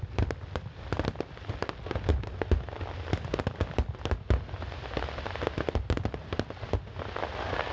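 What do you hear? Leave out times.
Aerial fireworks shells bursting in rapid, irregular succession.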